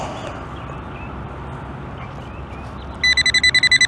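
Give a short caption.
Metal-detecting pinpointer beeping as it closes in on a buried coin.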